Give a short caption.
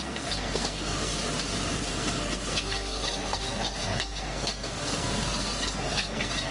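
Rice frying in a wok, sizzling, with a metal ladle scraping and knocking against the wok many times as it is stirred and tossed.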